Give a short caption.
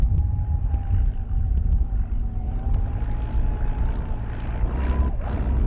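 Classic unlimited hydroplane's engine running under power.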